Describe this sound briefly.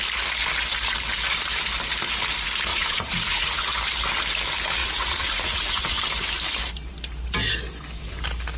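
Mullet frying in hot oil, a steady sizzle.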